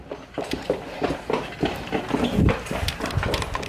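Footsteps and light clatter on a concrete floor: irregular taps and knocks, with one heavier low thump a little past halfway.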